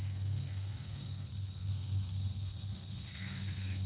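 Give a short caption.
Insects droning in the trees.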